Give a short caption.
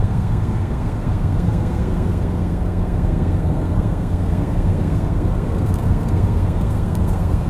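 Steady drone of a car driving at road speed, heard inside the cabin: low engine and tyre noise.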